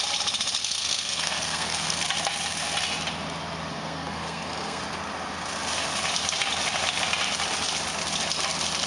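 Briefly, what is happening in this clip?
Compact excavator's hydraulic mower head shredding brush and weeds, a dense steady chopping noise over the diesel engine's steady hum.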